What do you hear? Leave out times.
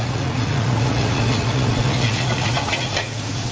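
Metal utensil clinking and scraping in steel sauté pans of Brussels sprout leaves frying over gas burners, with a sizzle underneath. A steady low hum runs throughout.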